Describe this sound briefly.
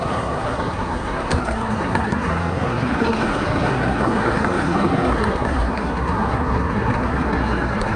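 Steady rolling rumble of an improvised wooden rail trolley running along steel railway tracks.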